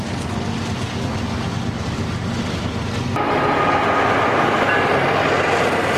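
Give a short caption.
Double-stack intermodal freight cars rolling past, wheels rumbling and clacking on the rails.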